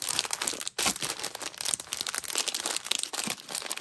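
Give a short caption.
Crinkling of a share-size M&M's plastic candy wrapper as it is handled and torn open along its serrated edge.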